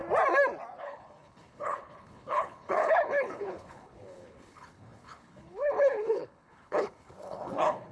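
Dogs barking and yipping as they play-wrestle: a string of about seven loud calls, each bending up and down in pitch, with short pauses between.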